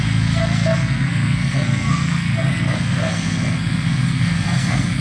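Outdoor pasture ambience: a steady low drone with many faint, short chirping calls scattered over it.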